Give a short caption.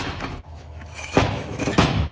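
Short bursts of metal scraping and knocking.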